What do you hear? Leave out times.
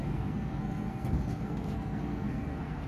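Inside an MTR M-Train electric multiple-unit car, heard by the door.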